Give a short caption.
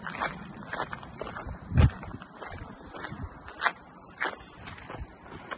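Footsteps and rustling as someone pushes through tall dry weeds and brush, over a steady high insect chorus.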